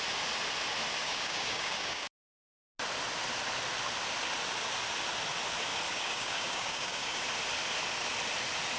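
Steady rushing of a waterfall spilling over rock ledges into a pool. About two and a half seconds in, the sound cuts out completely for half a second and then resumes unchanged.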